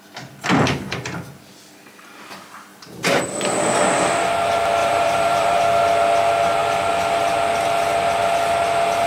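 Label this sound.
lathe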